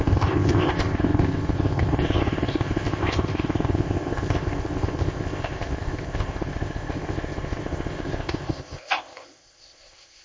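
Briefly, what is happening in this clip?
ATV engine running steadily at low speed.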